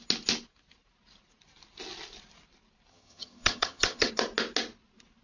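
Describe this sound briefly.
Foil wrapper of a chocolate surprise egg crinkling and tearing as it is peeled off by hand, in bursts of rapid crackles with short pauses between.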